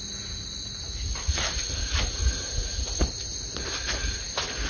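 Steady high-pitched drone of insects, with a few faint clicks scattered through it.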